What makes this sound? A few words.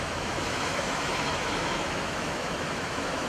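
river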